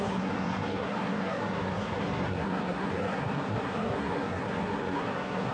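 Large evaporative air cooler's fan running: a steady rush of air with a constant hum.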